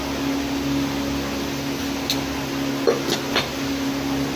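Steady low hum with a few light clicks and taps of small objects being handled: a faint tick about two seconds in, then three quick clicks a little after three seconds.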